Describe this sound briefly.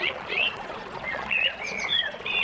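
Creek water flowing with a steady rush, with songbirds calling over it in short chirps and whistled phrases.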